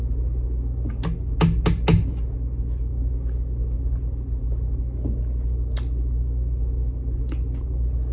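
Close-up mouth sounds of chewing steak: a quick run of four sharp wet smacks and clicks between about one and two seconds in, then a few scattered faint clicks, over a steady low hum.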